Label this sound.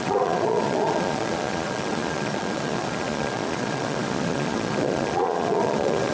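man's voice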